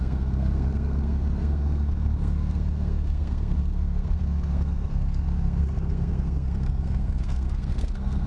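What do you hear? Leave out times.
Car engine running while driving at a steady pace: a constant low drone with little change in pitch, picked up by a camera mounted on the car.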